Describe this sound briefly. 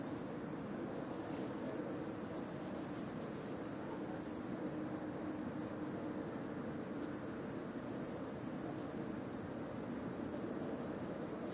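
An intense chorus of cicadas: one continuous, high-pitched shrill drone that holds steady without a break.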